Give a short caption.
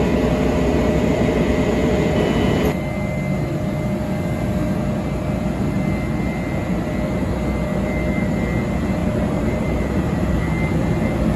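Taiwan Railway electric trains at a station platform, in short clips joined by abrupt cuts. A standing electric-hauled Chu-kuang Express train hums steadily with a high electrical whine.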